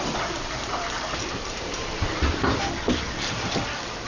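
Busy kitchen clatter over a steady background din, with a sharp knock about two and a half seconds in and another about half a second later.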